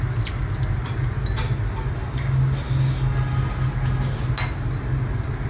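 Chopsticks tapping and scraping in a ceramic bowl, a scatter of small clicks with one sharper ringing clink a little past halfway, over a steady low hum.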